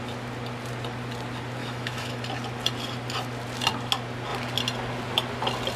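Small knife sawing through stacked crisp-fried bread layers filled with mava (khoya), with scattered scrapes and light clicks of the blade against a glass plate, mostly in the second half. A steady low hum runs underneath.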